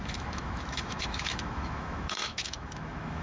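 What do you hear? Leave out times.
Cooking gear and utensils being handled.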